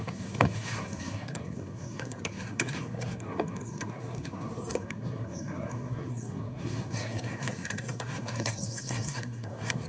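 Hands fitting the carburetor's mounting bolts on a small ATV engine: quiet handling and scraping with a few sharp metal clicks, the loudest just after the start and about half a second in, then only faint occasional ticks.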